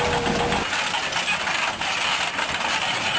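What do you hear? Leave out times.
Diesel engines of a Komatsu PC200-8 Hybrid excavator and a Hino dump truck running steadily, with a steady whine over the engine note.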